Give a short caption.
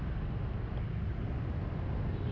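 Motorbike traffic on a city street, heard from a scooter riding in it.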